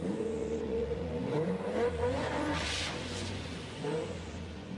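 Basketball shoes squeaking on the court as players run and cut, a string of short, bending squeaks over a steady low hum.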